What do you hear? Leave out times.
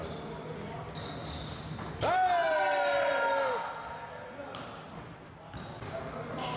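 Pickup basketball on a hardwood gym court: a ball bouncing and short sneaker squeaks.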